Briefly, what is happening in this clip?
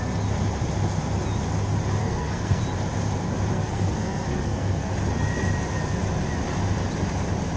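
Great Lakes freighter Herbert C. Jackson passing close by: a steady low rumble of its engine and propeller, with a faint steady hum above it.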